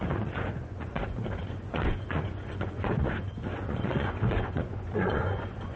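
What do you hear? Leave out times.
Fistfight on dirt ground: irregular thuds of blows, bodies and feet scuffling.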